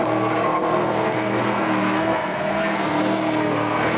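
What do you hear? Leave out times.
1988 Ford Mustang doing a long burnout: the engine is held at high revs while the rear tyres spin and squeal against the pavement. The revs waver and dip a few times before climbing again.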